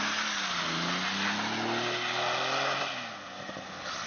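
Ford Sierra's engine revving hard as the car pulls away, its pitch climbing and dropping several times over a loud rushing hiss. It fades about two and a half seconds in, then revs up again at the very end.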